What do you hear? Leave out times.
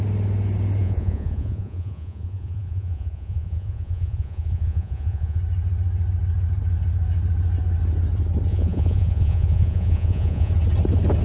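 A boat's outboard motor running under way, with wind and water noise over a steady low hum.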